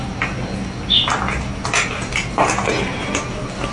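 Ducklings giving a couple of short, high peeps while they peck at wet cornmeal, with light scattered taps from their bills and feet at the feed.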